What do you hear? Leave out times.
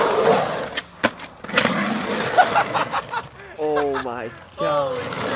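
Skateboarding across several cut-together clips: wheels rolling on rough concrete with sharp clacks and smacks of the board hitting ledges and ground.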